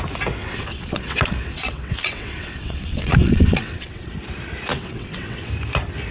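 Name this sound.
hoof knife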